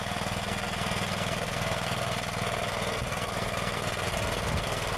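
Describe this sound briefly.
Homemade mini tractor's small engine idling steadily with a rhythmic knocking beat, with a few sharper knocks along the way.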